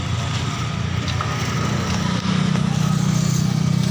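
Motorcycle engines running close by in road traffic, one growing louder about two seconds in and holding a steady low note.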